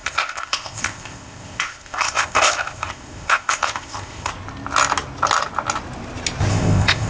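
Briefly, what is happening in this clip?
A 3/8-inch ratchet with a 10 mm socket clicking in bursts while the ignition coil hold-down bolts on a 2012 Toyota Prius engine are loosened, with small metal clinks of the bolts and tools between the bursts.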